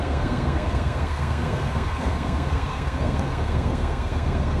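Steady low rumble of idling motor-vehicle engines and street traffic, with no break or change.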